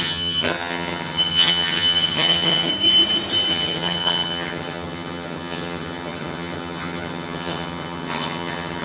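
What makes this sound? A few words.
machinery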